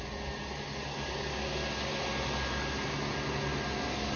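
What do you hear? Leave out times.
Class 168 Clubman diesel multiple unit pulling away under power.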